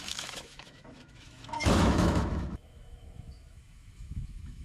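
The hinged metal flap door of a park trash bin being pulled open and let fall shut as a bag of trash is dropped in. The loudest part is a noisy clatter lasting about a second, about two seconds in, which stops abruptly.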